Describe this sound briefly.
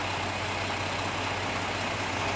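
Diesel engine of the Asa Kaigan Railway ASA-300 railcar No. 301 running at idle.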